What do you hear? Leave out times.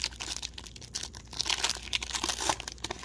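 Foil wrapper of a Parkhurst hockey card pack being torn open and crinkled by hand.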